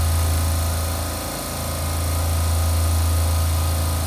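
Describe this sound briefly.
Stationary EF510 electric locomotive humming as it stands.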